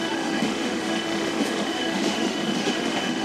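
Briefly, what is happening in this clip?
A long rake of passenger coaches runs past close by, with continuous wheel rumble, irregular clicks as the wheels cross the rail joints, and a steady whine running through it.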